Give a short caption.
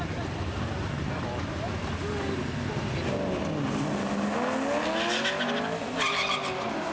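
Drag-racing cars, among them a Ford XR8 ute with its V8, launching from the line and accelerating down the quarter mile. The engine notes climb in pitch and drop back at each gear change.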